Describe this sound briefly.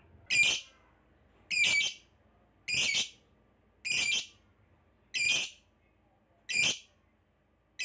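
A lovebird calling in a steady rhythm.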